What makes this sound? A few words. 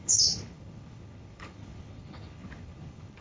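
saffron finch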